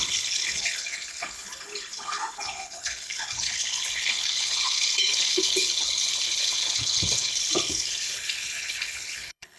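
Flour-coated chicken thighs frying in a pot of hot oil, a steady sizzle that eases off a little as it goes. About halfway through comes one sharp knock, with a lighter one just after.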